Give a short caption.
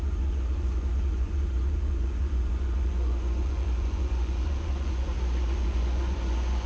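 Narrowboat engine idling.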